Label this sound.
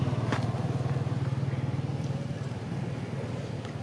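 engine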